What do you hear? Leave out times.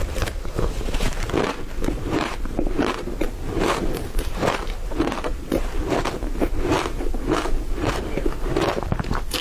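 A person biting and chewing mouthfuls of frozen matcha ice.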